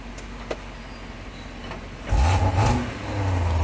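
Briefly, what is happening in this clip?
BMW E39 M5's V8 revved repeatedly through its quad-tip exhaust in three long bursts of quick blips with short pauses between.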